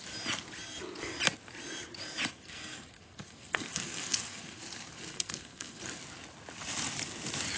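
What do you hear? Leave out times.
Dry brush rustling and twigs cracking as a gloved hand grabs and pulls through them, with scattered sharp snaps.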